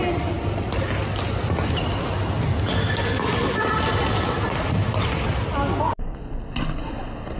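Badminton rackets striking a shuttlecock in a rally: sharp cracks about once a second over background voices. The sound drops away abruptly about six seconds in, with one more hit after.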